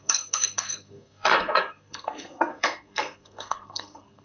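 A metal spoon clinking and scraping against ceramic bowls as strained yogurt is scraped from one bowl into another and stirred together: a quick run of sharp clinks, a louder clatter about one and a half seconds in, then more scattered clinks.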